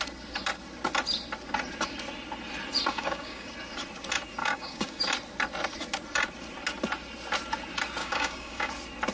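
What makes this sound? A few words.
ladder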